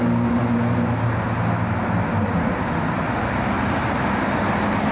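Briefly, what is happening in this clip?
Road traffic.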